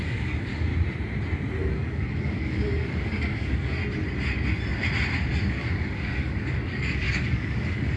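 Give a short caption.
Union Pacific freight cars rolling past on the track.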